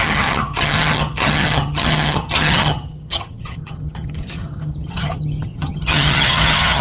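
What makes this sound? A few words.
power tool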